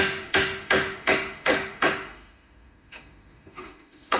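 Hammer striking a chisel in a steady series of ringing metal-on-metal blows, about two and a half a second, driving a stuck part off its dowel pin on a Cat engine. The blows stop for a couple of seconds, then start again near the end.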